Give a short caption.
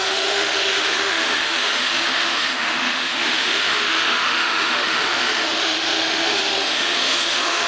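Speedway motorcycles racing, their 500 cc single-cylinder methanol engines running loud and continuous, several engine notes overlapping and rising and falling in pitch.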